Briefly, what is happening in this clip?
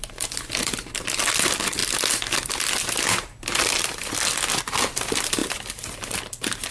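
Plastic mailing bag crinkling and rustling in irregular bursts as hands grip and turn it.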